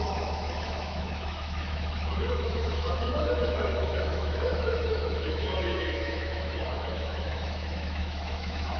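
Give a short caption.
A steady low mechanical hum, unchanging throughout, with fainter wavering sounds above it.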